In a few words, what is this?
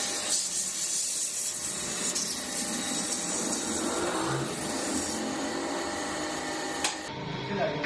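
sandpaper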